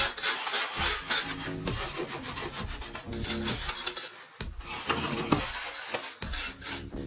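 Repeated scraping strokes of hand tools on packed earth, as the walls of a dug-out chamber are carved and smoothed.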